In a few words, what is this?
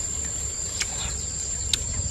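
insects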